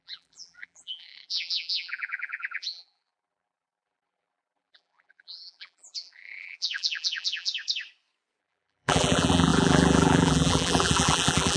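A songbird sings twice, each phrase a few chirps running into a fast trill of repeated high notes. Then, about three-quarters of the way through, a steady loud rush of water starts suddenly: water gushing from a hand pump spout and splashing onto stones.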